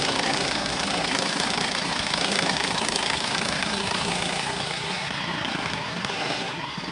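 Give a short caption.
Small gasoline engine of a portable bandsaw sawmill running hard while the band blade cuts through a log.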